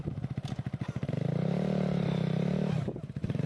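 Honda CRF250R dirt bike's single-cylinder four-stroke engine ticking over at low revs, then revving up about one and a half seconds in, held briefly before falling back near the end.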